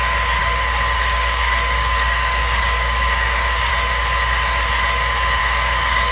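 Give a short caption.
MTH HO-scale GE ES44AC model locomotive's Proto-Sound 3.0 system playing a steady diesel engine running sound through its small onboard speaker, with a steady high-pitched tone on top.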